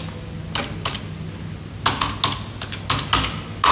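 Computer keyboard keys typing in short, irregular runs of clicks, with one louder keystroke near the end.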